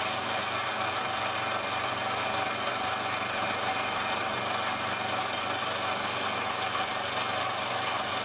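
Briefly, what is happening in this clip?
Small milling machine running.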